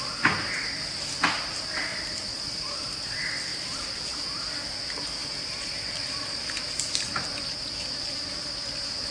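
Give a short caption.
Steady high-pitched drone of insects in the forest.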